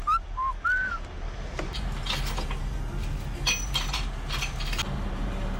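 Heavy truck engine idling steadily, with four short whistled notes in the first second and a few scattered clicks and knocks after.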